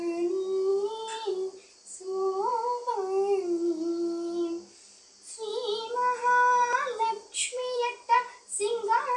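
A young girl singing unaccompanied, holding long notes that slide between pitches in three phrases with short breaths between them; the last phrase moves faster, with quick ornamental turns.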